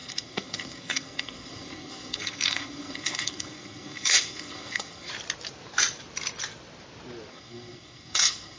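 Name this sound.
rifle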